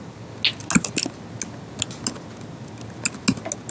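About ten faint, separate keystrokes on a computer keyboard, with near silence between them.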